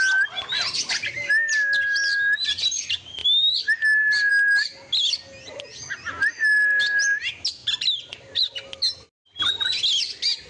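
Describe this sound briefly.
Oriental magpie-robin (kacer) singing loudly.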